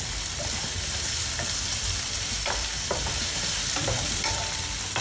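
Sliced onions and ginger sautéing in hot oil in a nonstick pan: a steady sizzle, stirred with a wooden spatula that knocks against the pan a few times.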